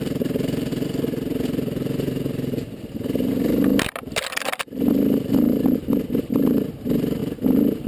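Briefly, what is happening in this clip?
Trail motorcycle engine running as it is ridden, the throttle opening and easing off in long stretches.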